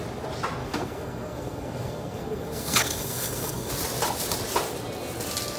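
Thin plastic produce bag crinkling several times as carrots are handled and bagged, loudest about two and a half seconds in, over a steady background hum.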